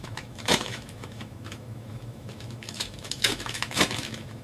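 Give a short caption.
A 2019 Panini Donruss baseball card pack's wrapper crinkling and tearing as it is pulled open by hand. It comes in three bursts of crackle.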